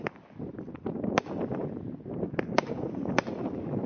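Shogun Click Bang consumer firework going off: about six sharp cracks at uneven intervals, the loudest about halfway and near the end, over a steady low rush of wind on the microphone.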